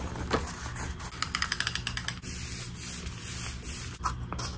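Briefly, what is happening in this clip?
Hands working paper and stationery for journal decorating.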